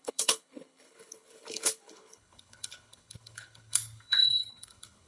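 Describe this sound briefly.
Hands handling a gutted induction cooker and its parts on a wooden tabletop: a string of separate knocks, clicks and light metallic clatter.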